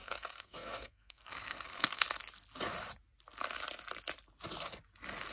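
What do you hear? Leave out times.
Fizz slime densely packed with instant snow being squeezed and kneaded by hand, giving a crunchy, fizzing crackle.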